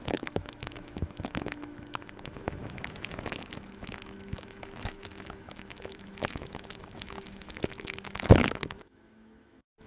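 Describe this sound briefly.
Tape on a microphone being rubbed close up by fingers and a makeup brush.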